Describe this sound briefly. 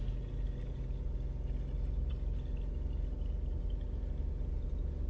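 Petrol poured from a plastic jug into a plastic fuel-mixing bottle: a faint trickle whose pitch rises as the bottle fills. Under it runs a steady low hum.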